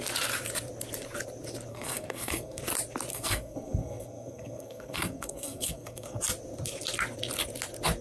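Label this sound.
slime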